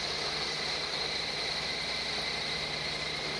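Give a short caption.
Diesel engines of an asphalt paver and the tipper truck feeding it, running steadily at the paving site.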